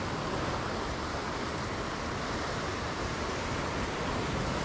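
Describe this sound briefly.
Steady rushing noise of wind and sea on the microphone.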